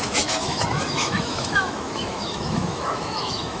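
Rubbing and scuffing of a hand-held camera being carried while walking, with footsteps on steps and a concrete path and a few small clicks.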